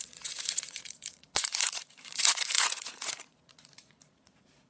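Plastic wrapper of a trading-card pack crinkling and rustling as hands work it open and pull the cards out, with one sharp snap about one and a half seconds in. The handling dies down after about three and a half seconds.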